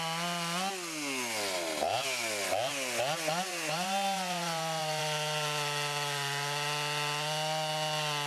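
Poulan Pro 330 two-stroke chainsaw with chisel chain cutting through a large log. The engine runs steadily in the cut. About half a second in it bogs down hard several times over about three seconds, its pitch dropping and climbing back each time, then it pulls steadily again.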